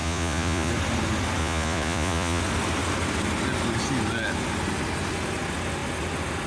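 1993 GMC Suburban engine idling steadily with the hood open, a constant low hum.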